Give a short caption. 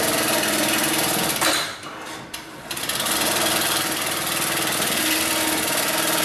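Hightex MLK600 automatic programmable bar-tacking sewing machine running its sewing cycle, stitching the webbing of two ratchet straps.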